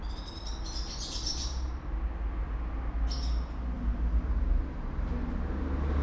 arched corridor, Koroška cesta, Maribor - two swallows